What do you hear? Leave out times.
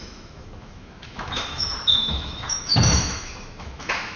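Table tennis rallies in a large hall: the ball clicking back and forth off the bats and the table in quick runs, with short high pings.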